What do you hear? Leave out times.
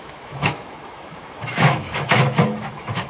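Portable sheet-metal camp wood stove being set up by hand: irregular metal knocks, clanks and rattles as its legs, door and stovepipe are handled.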